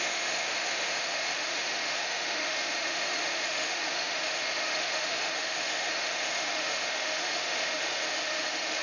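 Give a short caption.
Hand-held hair dryer on its hot setting running steadily, a loud rush of air with a steady high whine, blown into a computer power supply's fan grille.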